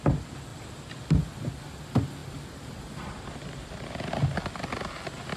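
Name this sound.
footsteps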